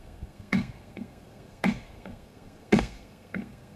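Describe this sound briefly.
Hammer blows on the top of a steel ground rod, driving it into hard, rocky clay soil.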